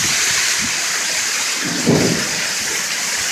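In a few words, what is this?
hail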